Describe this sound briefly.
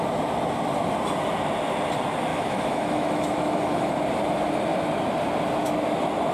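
A pair of Indian Railways electric freight locomotives approaching and running past on the rails, the wheel and rail noise growing steadily louder.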